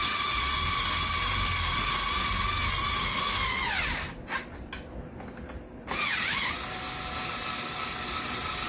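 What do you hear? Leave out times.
Cordless power driver running the long intake manifold bolts in: three long runs of a steady motor whine, each sagging in pitch as the tool stops, with two short bursts in between.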